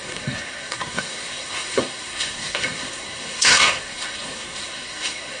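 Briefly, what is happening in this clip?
Scattered light clicks and taps over a steady faint hiss.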